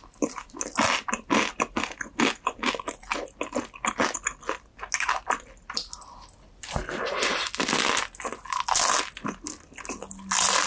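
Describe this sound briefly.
Close-miked eating sounds.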